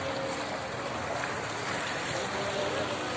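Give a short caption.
Steady rushing outdoor noise with faint distant voices.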